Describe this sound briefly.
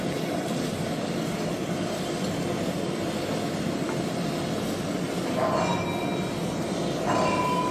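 Gas welding torch flame hissing steadily as it heats a brass pot.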